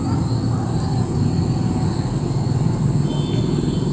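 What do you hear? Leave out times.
Steady low background rumble with a faint high-pitched whine over it.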